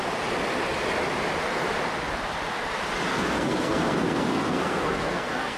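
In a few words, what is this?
ocean waves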